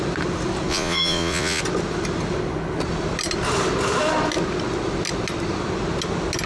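Wrench clicking and clinking against the top nut of a new front shock absorber as the nut is tightened, the shaft held in locking pliers. There are scattered sharp metal clicks, one ringing clink about a second in and a short scraping stretch in the middle, over a steady low background hum.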